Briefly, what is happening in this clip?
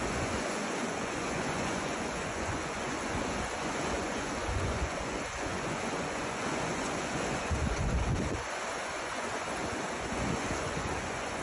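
Rushing river rapids: a steady, even rush of water. A few low gusts of wind buffet the microphone.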